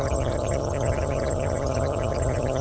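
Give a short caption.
Steady low electrical hum with a faint hiss above it.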